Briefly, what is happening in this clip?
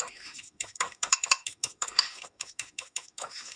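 Metal fork stirring and beating a thick egg-yolk and mustard paste in a ceramic bowl: a rapid, continuous run of clicks and scrapes of the tines against the bowl.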